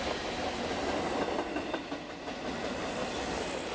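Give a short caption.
Autorack freight cars rolling past at close range: steel wheels rumbling and clattering along the rail, with a few brief high-pitched wheel squeals.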